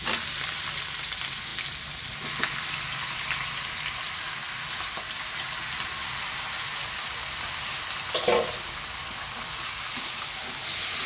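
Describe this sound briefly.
Raw chicken pieces sizzling in hot oil in a steel wok, a steady frying hiss.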